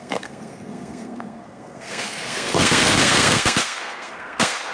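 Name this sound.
firecracker string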